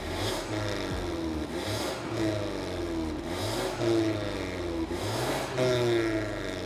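BMW 330i's B48 turbocharged four-cylinder engine revved four times from idle through a Stone Exhaust aftermarket catback, with the catback's valve control set to off. Each rev climbs quickly and falls back toward idle.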